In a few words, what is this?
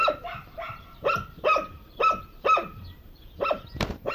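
dog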